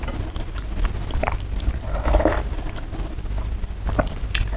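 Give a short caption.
Close-miked chewing of bakso meatball and beef tendon from spicy soup: wet mouth clicks and squelches at an uneven pace, over a steady low hum.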